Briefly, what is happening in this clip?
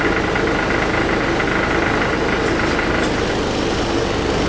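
Large bus's diesel engine running at low speed as the bus creeps along, heard from inside the passenger cabin.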